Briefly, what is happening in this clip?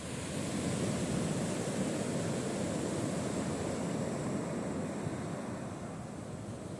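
Small ocean waves breaking and washing up a sandy beach.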